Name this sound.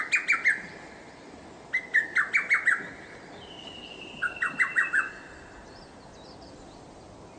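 lesser cuckoo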